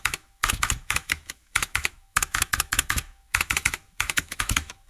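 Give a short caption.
Keyboard typing clicks, in about ten quick runs of several keystrokes each, separated by short pauses.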